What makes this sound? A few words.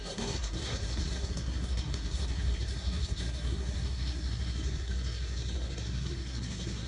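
engine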